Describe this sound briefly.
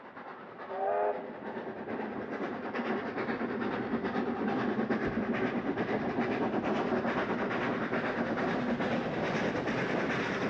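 Former NSW Government Railways 4-6-0 steam locomotive hauling a passenger train past at close range.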